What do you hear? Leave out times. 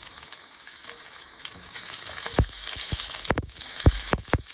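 Onion chunks sizzling in hot oil in a nonstick pan, a steady hiss.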